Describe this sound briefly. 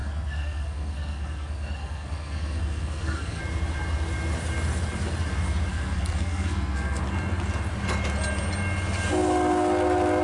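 Diesel locomotives of a CSX intermodal freight train rumbling steadily as the train pulls out after a stop.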